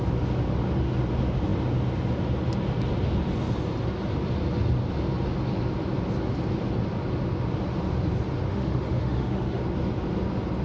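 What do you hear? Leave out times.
Steady road noise heard inside a car's cabin while it cruises at highway speed: an even tyre-and-engine drone with a low hum, unchanging throughout.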